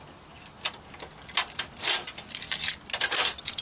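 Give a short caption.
A ring of keys jangling, with sharp metallic clicks and rattles from a keyed Master Lock trailer coupler lock being worked open and handled at the hitch.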